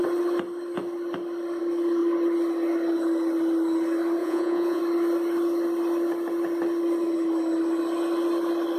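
Electric stand mixer running steadily, its twin beaters turning through cookie dough in the bowl, with a constant motor hum. A few light knocks come about half a second in.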